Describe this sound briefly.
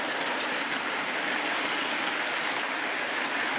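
Marx 1666 tinplate O gauge toy train running along tinplate track, heard from a car coupled right behind the tender: a steady, even rattle of wheels on the rails together with the locomotive's motor.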